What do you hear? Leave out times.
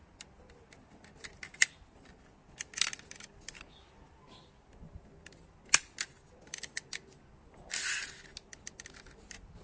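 Irregular small clicks and clacks of die-cast metal and plastic toy vehicles being handled and set down on a concrete floor.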